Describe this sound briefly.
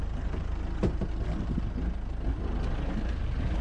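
Steady low rumble aboard a small fishing boat at sea, with a few sharp clicks.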